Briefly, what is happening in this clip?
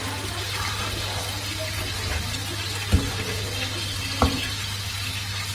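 Cleaver chopping tomato on a wooden cutting board.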